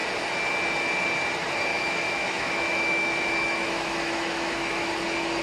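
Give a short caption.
Handheld leaf blower running steadily at full output, a constant rush of air with a steady whine over it, blowing a gust of about 60 km/h of airflow.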